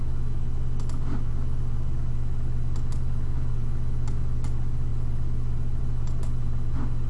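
Scattered single computer mouse clicks, about nine in all, over a steady low electrical hum. The hum is the loudest thing throughout.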